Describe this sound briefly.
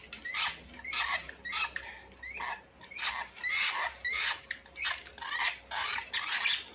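Caged lovebirds chattering.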